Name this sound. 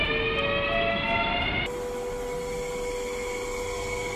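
electric train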